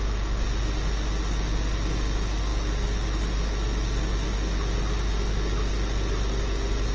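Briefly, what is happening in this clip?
Steady low hum and hiss, with a faint vehicle engine note underneath whose pitch slowly rises and falls as it drives.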